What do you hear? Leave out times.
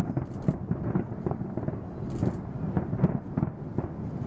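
Aerial fireworks display in a dense barrage: shell bursts heard as a continuous rolling rumble, with many sharp bangs and crackles in quick succession.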